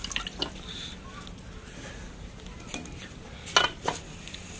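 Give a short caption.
Wooden spoon stirring chicken, chana dal and water in an aluminium pressure cooker.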